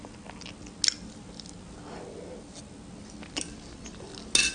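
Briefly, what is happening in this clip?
Close-up chewing and mouth sounds of a person eating, with a few sharp clicks of a plastic fork against a plate.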